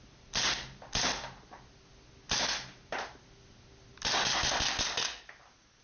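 Western Arms Kimber TLE gas blowback airsoft pistol firing: sharp pops as separate shots over the first three seconds, then a quick string of about seven shots fired in about a second, about four seconds in.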